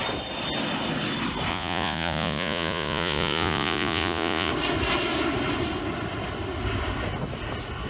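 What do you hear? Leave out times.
Twin-engine regional jet's turbofans at takeoff power as it climbs out overhead: a loud jet roar with a whine whose pitch sweeps and bends as the plane passes.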